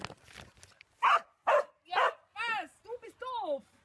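Young dog barking about six times in quick succession, starting about a second in; the first barks are short and sharp, the last ones longer and falling in pitch.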